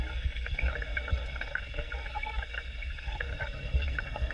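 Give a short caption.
Water bubbling and trickling in an aquaculture fish-rearing tank, heard from under the surface: a steady low rumble with a faint steady high whine and many small crackling ticks.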